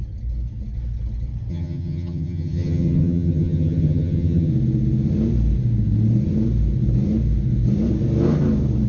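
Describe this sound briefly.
A 1970 Chevrolet Chevelle's engine running as the car is driven.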